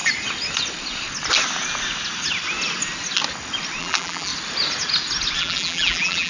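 Outdoor pond-side ambience: many small birds chirping and a steady high insect drone. Four sharp clicks stand out over it, the loudest about a second in.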